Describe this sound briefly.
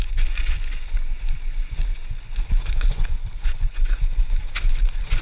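Full-suspension mountain bike (Specialized Stumpjumper FSR) descending a rough dirt trail: wind buffeting the camera microphone with a constant uneven rumble, over which the bike's chain and frame rattle and knock at irregular moments.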